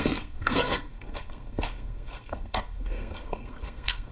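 Close-up eating sounds: a spoonful of acorn jelly in cold broth taken into the mouth, then chewing with many small wet clicks and crunches.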